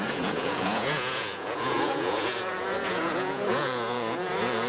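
Two-stroke motocross bike engines revving hard, their pitch rising and falling with the throttle as the bikes race through a dirt turn and up a rise, with several engine notes overlapping.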